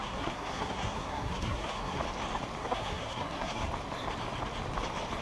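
Runners' footsteps on pavement, a steady stride of about two to three footfalls a second over a steady low rumble, picked up by a headband-mounted camera.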